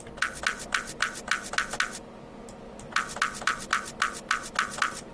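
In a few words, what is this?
computer mouse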